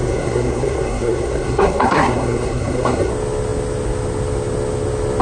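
Steady electrical room hum, with two sharp taps on an interactive whiteboard a little over one and a half seconds in and fainter taps later.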